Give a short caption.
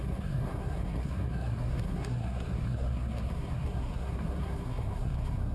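Single-engine light aircraft's piston engine and propeller running steadily at low power as the plane taxis on the ground, heard from inside the cockpit.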